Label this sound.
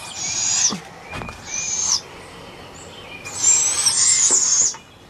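owlet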